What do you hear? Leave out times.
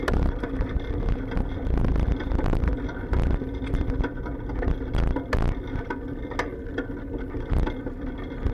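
A bicycle riding over a road, heard through the camera's sealed waterproof case: a steady rumble with frequent sharp clacks and bumps carried up through the bike's frame.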